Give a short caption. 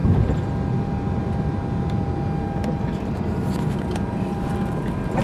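Steady noise inside an Airbus A321 cockpit while it taxis: the engines at idle and the ventilation running, with a faint steady tone and a few light clicks.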